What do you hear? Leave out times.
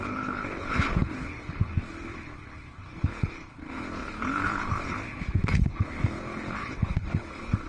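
Honda CRF450X single-cylinder four-stroke dirt bike engine revving up and down under load on a steep climb, with frequent sharp knocks and rattles as the bike goes over rough ground.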